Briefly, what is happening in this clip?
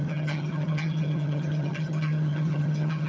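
Electric-motor-driven coconut husk pulverizer running steadily with a strong low hum as handfuls of coconut fibre are fed into its hopper and shredded, with scattered light ticks and crackles from the material.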